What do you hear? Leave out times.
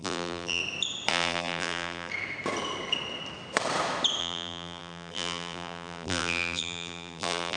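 Badminton doubles rally.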